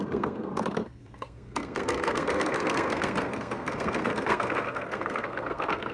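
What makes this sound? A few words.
rolling balls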